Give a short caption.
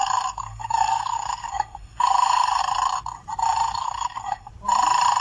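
Mad Dog bone-game toy playing its recorded snore through a small tinny speaker.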